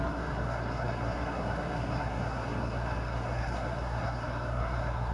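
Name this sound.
tractor engine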